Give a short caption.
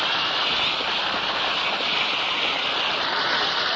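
Banquet audience applauding, a dense, even clapping that starts at once and holds steady.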